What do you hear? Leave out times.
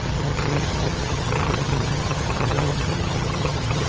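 Domestic cat purring steadily close to the microphone, a continuous low rumble that swells faintly with each breath.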